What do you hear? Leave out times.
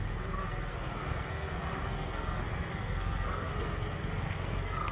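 Outdoor ambience: a steady high-pitched insect drone, groups of short, high, falling bird chirps coming and going, and a steady low rumble underneath.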